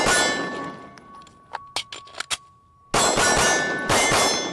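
Anderson Kiger 9C Pro 9mm pistol fired in quick strings of shots, each followed by a loud metallic ringing like struck steel targets, with a lull of about two seconds between the strings.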